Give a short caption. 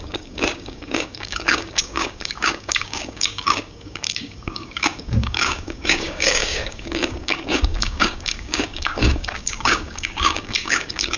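Close-miked chewing of crunchy fried samosa pastry: a steady run of crisp crunches and crackles.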